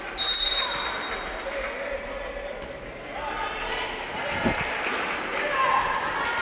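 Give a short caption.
Live futsal play in a sports hall: the ball being struck and bouncing on the court floor, with players' voices calling across the echoing hall.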